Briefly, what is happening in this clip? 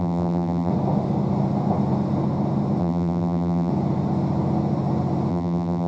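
MAN D2876 inline-six diesel engine slung under the Class 769 coach running steadily under power, with constant wheel and rail noise of the moving train.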